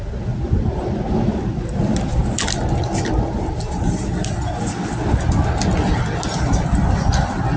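Outdoor background noise: a steady low rumble with a few faint clicks, and one sharper click about two and a half seconds in.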